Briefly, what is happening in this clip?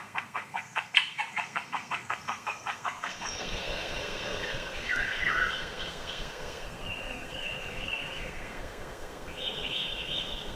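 Forest bird calls.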